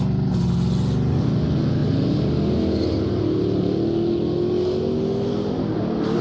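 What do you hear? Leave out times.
Drag-race car engines at a drag strip: an engine revs up and down.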